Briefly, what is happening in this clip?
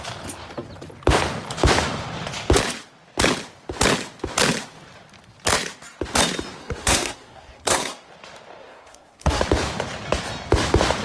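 Gunfire from a 3-gun competitor shooting a stage: dozens of shots in quick pairs and fast strings.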